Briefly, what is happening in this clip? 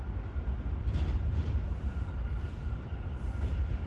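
New York City Subway J train pulling into an elevated station, its low rumble growing louder as it nears.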